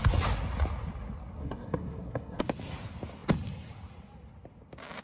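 Aerial firework shells bursting: a loud bang right at the start followed by a long decaying rumble and crackle, then two more sharp reports about two and a half and three and a half seconds in.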